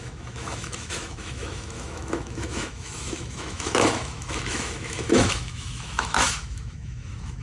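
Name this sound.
fabric tearing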